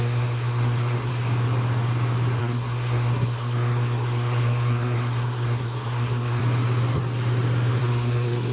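Vornado 280B air-circulator fan running, a steady rush of air over a strong low motor hum; the owner puts the hum down to the plastic table it sits on.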